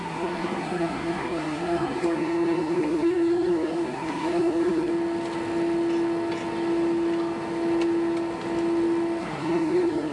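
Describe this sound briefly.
Airbus A320's jet engines running at idle during taxi, heard inside the cabin.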